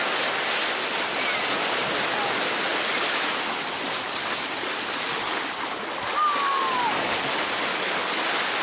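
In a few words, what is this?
surf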